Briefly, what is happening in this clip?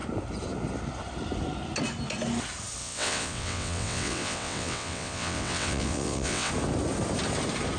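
Heavy road-construction machinery working gravel: engine noise running steadily.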